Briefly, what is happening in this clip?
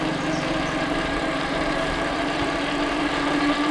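A motor running steadily with a humming tone.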